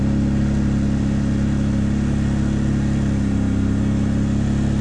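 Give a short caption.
ATV engine running at high, steady revs, its pitch wavering only slightly.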